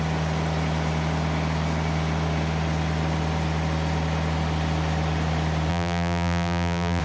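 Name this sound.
sawmill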